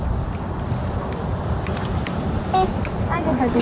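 Low, steady rumbling noise on an open boat, with scattered light clicks. A faint voice comes in near the end.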